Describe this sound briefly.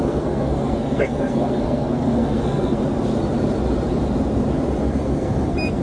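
Steady rumble of highway traffic passing close by, with a low engine hum underneath.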